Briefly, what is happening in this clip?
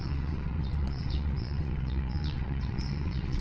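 Freight locomotive pulling away with a steady low rumble, while small birds chirp again and again over it.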